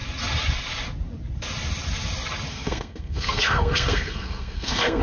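Steel knife blade quenched and swished through a trough of water: a steady hiss with two louder splashes, about three and four and a half seconds in.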